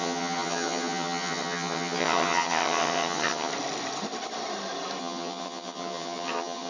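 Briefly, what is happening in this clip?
Metal lathe running steadily while a twist drill in the tailstock bores into the centre of a spinning truck wheel hub, with motor hum and cutting noise.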